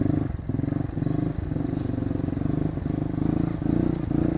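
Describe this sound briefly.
Dirt bike engine on a steep trail climb.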